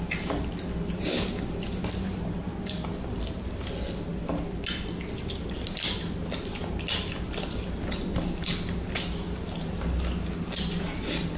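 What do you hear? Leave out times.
A person eating rice and fish curry by hand, chewing close to the microphone.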